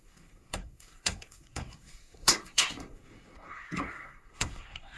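A series of sharp knocks or blows, roughly two a second, with a short high call twice in the last two seconds.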